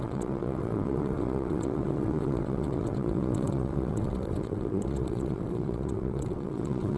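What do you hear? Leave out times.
Steady engine and tyre road noise inside a moving car's cabin: a low rumble with a faint steady hum.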